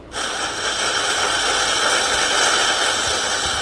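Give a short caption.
A rain recording (a WAV file) played back.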